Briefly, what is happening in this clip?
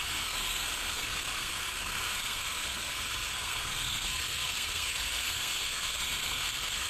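Steady hiss over a constant low hum, with no distinct events.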